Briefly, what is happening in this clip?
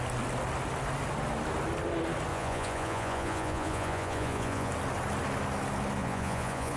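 Steady rush of a fast mountain river flowing over rocks.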